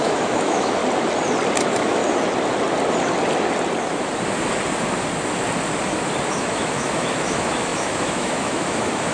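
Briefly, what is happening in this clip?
Mountain river flowing over a riffle: a steady wash of running water, with a few faint high chirps now and then.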